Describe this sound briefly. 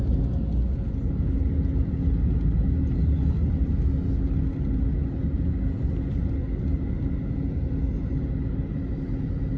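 Intercity bus heard from inside the passenger cabin while driving.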